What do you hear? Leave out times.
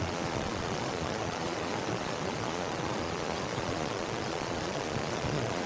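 Shallow rocky river running over small rapids: a steady rush of flowing water.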